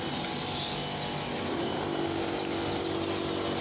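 Steady outdoor background noise: a low drone with a thin, constant high-pitched tone above it.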